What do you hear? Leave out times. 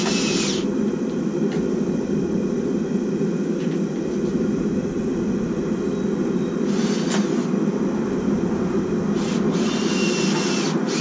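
Steady roar of a running blacksmith's forge.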